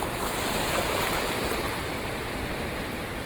得子口溪, 縣頭城鎮大坑里 - Sound of the waves
Streams to the sea, Sound of the waves
Sony PCM D50+ Soundman OKM II
Yilan County, Taiwan, 26 July 2014, ~17:00